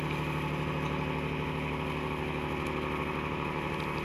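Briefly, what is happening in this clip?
A small cargo ship's diesel engines running steadily, a constant low drone that holds unchanged throughout.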